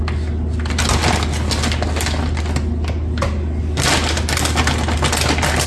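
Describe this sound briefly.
Frozen pineapple chunks being taken from a crinkling plastic bag and dropped into a NutriBullet's plastic cup of frozen fruit, a dense run of small clicks, knocks and rustles.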